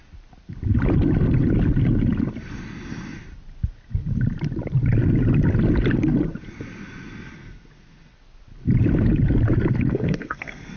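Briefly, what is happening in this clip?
Snorkeler breathing through a snorkel, heard with the camera underwater.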